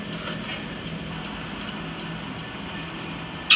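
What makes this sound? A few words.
replenisher unit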